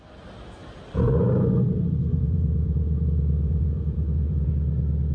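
Ford Mustang Mach-E GT's prototype Borla active performance sound system: speakers under the car play a V8-style engine sound. It starts suddenly about a second in and holds steady and loud.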